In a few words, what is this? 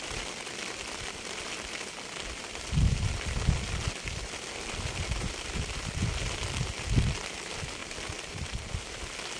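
rain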